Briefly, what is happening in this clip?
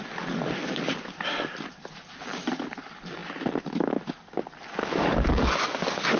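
Skis and boots crunching and scraping on crusty, wind-packed snow, with scattered sharp clicks, as skiers shuffle in place.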